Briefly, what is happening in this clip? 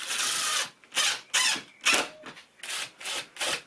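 Cordless drill-driver driving 25 mm wood screws to fix battens onto a plywood baseboard.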